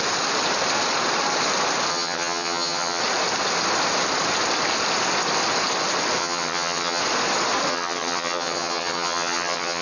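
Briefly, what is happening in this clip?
Heavy rain falling steadily, with water pouring off the edge of a roof onto a wet terrace and dirt yard, as one dense, even hiss.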